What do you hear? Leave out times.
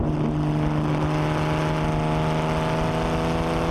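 Onboard sound of the HW Alta-Jaguar's Jaguar straight-six racing engine under hard acceleration, heard over wind rush.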